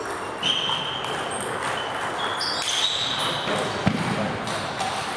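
Table tennis rally: the celluloid ball clicks off bats and table, and shoes squeak on the wooden floor with a few high squeaks in the first few seconds. The hall echoes.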